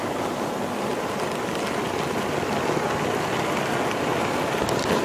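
Steady gritty rolling noise of an HO-scale model railroad car's metal wheels on the track, heard through a microphone riding on the car itself. Several sharp clicks come near the end.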